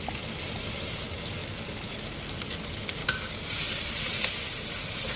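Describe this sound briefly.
Garlic slices, dried red chilli and chopped scallion sizzling in hot flaxseed oil in a wok, stirred with a metal spatula that clicks and scrapes against the pan.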